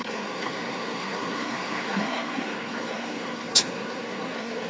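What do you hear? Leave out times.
Steady road and engine noise heard inside a moving vehicle's cabin at highway speed, with a constant hum under the rumble.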